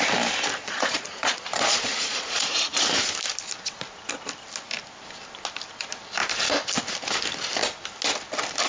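Packaging on a cardboard shipping box being torn and crinkled open by hand, with irregular crackles and sharp snaps, the loudest about six and a half seconds in.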